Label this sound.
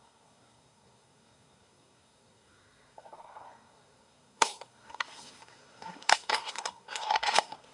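handling noise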